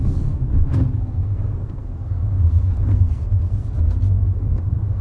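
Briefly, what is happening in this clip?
Audi RS3's five-cylinder turbo engine running with a low rumble, heard inside the cabin as the car moves at low speed.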